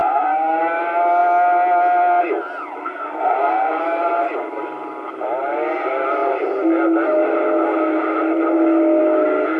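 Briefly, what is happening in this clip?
CB radio receiving skip (DX) on channel 28: crackly, narrow-sounding audio over static.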